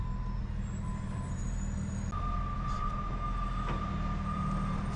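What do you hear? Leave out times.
Garbage truck's diesel engine running with changes in its pitch.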